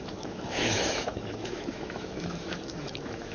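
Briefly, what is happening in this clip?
Several people eating rice and soup with their hands from steel plates: chewing and scattered small clicks and scrapes of fingers and food against the plates.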